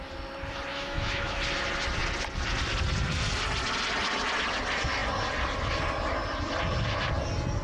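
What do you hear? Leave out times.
The model jet turbine of a King Cat RC jet whines as it flies overhead, its pitch rising and falling several times.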